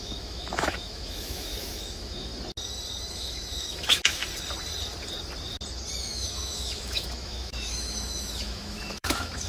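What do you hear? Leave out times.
Steady chirring of insects, with scattered sharp clicks and knocks and a low rumble underneath.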